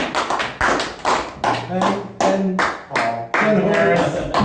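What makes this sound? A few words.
clapping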